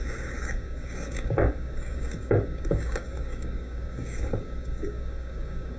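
Silicone spatula stirring granulated sugar into a thick whipped scrub mixture in a ceramic bowl. It makes soft, irregular scrapes and taps against the bowl, about one a second.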